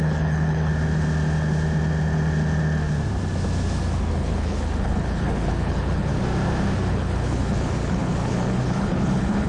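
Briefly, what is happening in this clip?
Can-Am Outlander ATV engine running steadily under way.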